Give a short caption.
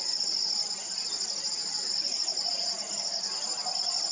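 A dense insect chorus: a steady, high-pitched pulsing trill throughout.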